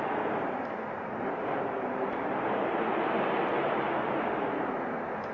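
Snowstorm wind blowing in a steady rush that eases slightly about a second in, then swells back.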